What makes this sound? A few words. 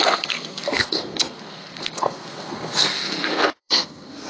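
water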